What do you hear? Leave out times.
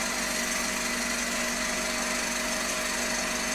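16mm film projector running with a steady mechanical clatter and motor hum.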